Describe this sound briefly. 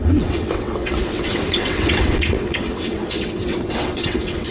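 A utensil stirring a thick cream-cheese and mayonnaise dip in a mixing bowl.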